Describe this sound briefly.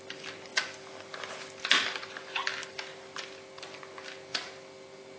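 Siberian Husky puppy gnawing a rawhide bone: irregular crunching clicks and snaps of its teeth on the hide.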